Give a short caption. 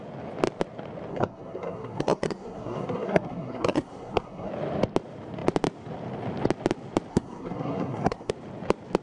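Aerial fireworks display: dozens of sharp bangs from bursting shells in quick, irregular succession over a continuous rumble.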